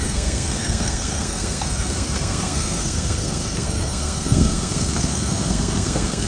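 Steady steam hiss from a miniature steam traction engine standing in steam, over a low, even rumble.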